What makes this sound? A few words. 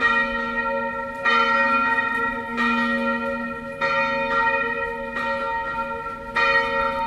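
church bell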